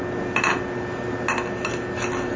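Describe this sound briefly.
A few scattered light metallic clinks and knocks as copper pipe and tools are handled.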